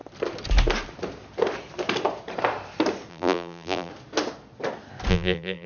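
Footsteps on a hard floor, a steady walk of about two steps a second, with a low thud about a second in and another near the end.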